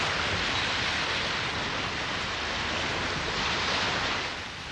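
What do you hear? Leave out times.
Loud rushing of sea water with wind, an even hiss without any tone.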